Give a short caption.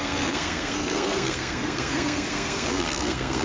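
Motocross bike engines on the track, revving up and down as riders work the throttle over the jumps, the pitch rising and falling repeatedly.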